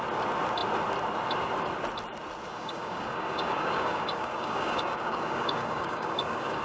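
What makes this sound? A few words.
turn signal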